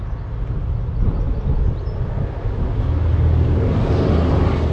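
A motor vehicle's engine running with a low, steady hum and road noise, growing louder near the end.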